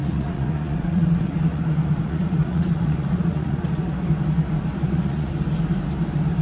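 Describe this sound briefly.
Steady low hum of a small bar's room tone, with a few faint clicks.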